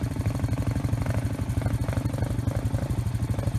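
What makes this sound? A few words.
ATV engine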